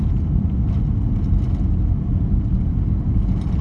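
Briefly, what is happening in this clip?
Steady low rumble inside the cabin of a Boeing 787 Dreamliner rolling along the ground: its engines and wheels on the tarmac, heard through the fuselage.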